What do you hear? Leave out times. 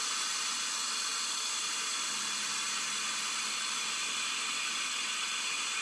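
Air-driven Snap-on vacuum coolant filler running on shop compressed air: a loud, steady hiss of air rushing through the tool as it pulls a vacuum on a snowmobile's empty cooling system.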